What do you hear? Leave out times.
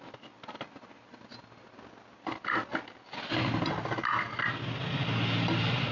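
Handling noise close to a clip-on microphone: a few light clicks and knocks.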